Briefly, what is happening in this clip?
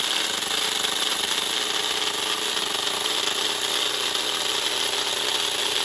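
Mains-powered angle grinder with a cut-off disc, running and cutting through a car radiator's finned core: a steady, loud whine with a hissing grind.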